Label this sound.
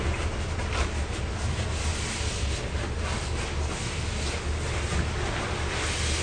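tissue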